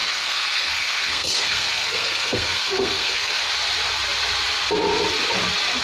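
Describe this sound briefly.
Potatoes, cauliflower and peas sizzling steadily in hot spiced oil and masala in a pan, a little water just added.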